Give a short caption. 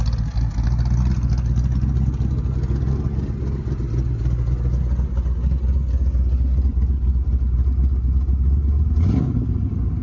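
The 1936 Ford Roadster's engine running steadily at idle.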